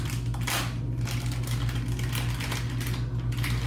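Plastic blind-bag wrapper of a toy mystery pack crinkling and tearing as it is ripped open by hand: a run of small crackles, with one louder tear a little under a second in.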